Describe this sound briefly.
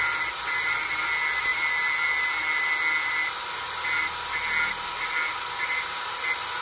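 Electric angle grinder running at speed, its disc grinding the steel cutting blade of an ID card punch to sharpen it, with a steady high whine and a grinding noise that comes and goes as the disc is pressed on and eased off the steel.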